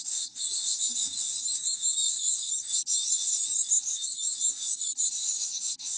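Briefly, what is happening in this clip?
Chickadee nestlings begging inside the nest box: a loud, high-pitched hissing chorus that starts suddenly.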